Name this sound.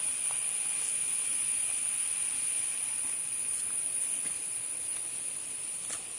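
insects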